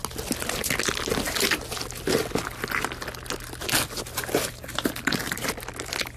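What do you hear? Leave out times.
Clear slime being squished and stretched by hand, making a dense, irregular run of sticky crackles and pops.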